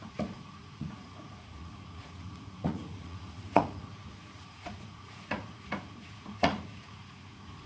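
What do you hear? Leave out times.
Wooden spatula stirring food in a frying pan, knocking and scraping against the pan in irregular clicks, over a steady faint hum.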